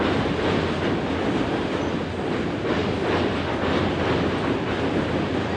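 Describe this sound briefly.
Loaded freight cars of a long mixed freight train rolling past: a steady rumble of steel wheels on rail, with repeated clicking and clacking as the wheels pass over the rail joints.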